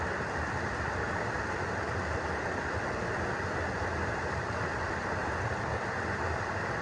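Fast stream water pouring down a rock chute and churning into a pool: a steady, even rush with no breaks.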